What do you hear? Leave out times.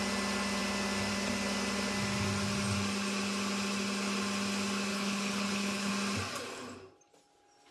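AL960B metal lathe running steadily with a strong hum and whine, turning an aluminium piston blank down to its finished 0.875 inch outside diameter.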